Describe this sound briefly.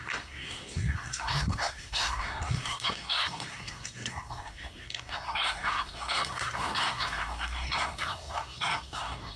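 A flock of Muscovy ducks making many short, quiet calls one after another.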